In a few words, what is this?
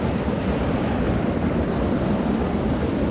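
stream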